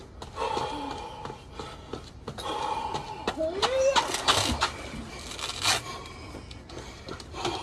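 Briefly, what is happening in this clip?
High-pitched voices chattering and calling in the background with no clear words, mixed with scattered short knocks and clatters.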